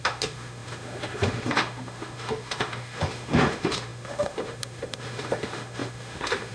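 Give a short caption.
Cardboard box and plastic packaging being handled: scattered taps, knocks and rustles.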